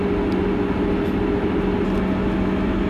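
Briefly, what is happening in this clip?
Steady running noise of a vehicle heard from inside, with a constant low hum.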